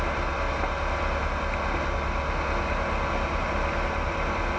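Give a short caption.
Pipistrel Virus light aircraft's Rotax 912 four-cylinder engine and propeller running steadily, a constant drone.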